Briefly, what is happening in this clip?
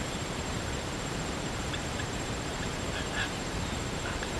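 Mynas at a bird table calling in several short bursts of rapid clicking notes.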